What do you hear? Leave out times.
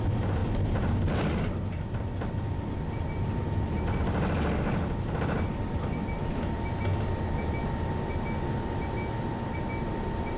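Hino M10U inline-six diesel of a 1997 Hino Blue Ribbon HT route bus running under way, heard from inside the cabin with road noise.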